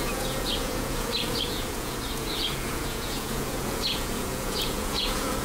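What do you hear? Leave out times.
A cluster of honeybees hanging in chains to build comb (festooning), buzzing in a steady, even hum.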